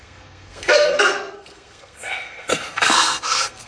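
A man's pained cry about a second in, followed by heavy, ragged gasps and panting breaths: the sounds of a man in agony.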